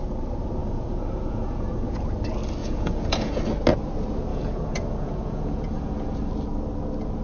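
A steady low rumble, with a few sharp clicks and knocks as a crappie and a measuring stick are handled against a plastic kayak hull.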